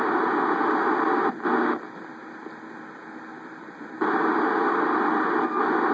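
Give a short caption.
Communications receiver's FM audio hissing as it is tuned through the 250 MHz UHF satellite band.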